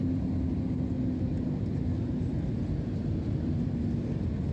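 Jet airliner cabin noise on final approach just above the runway: a steady low rumble of engines and airflow heard from inside the cabin, with a faint steady hum that fades in and out.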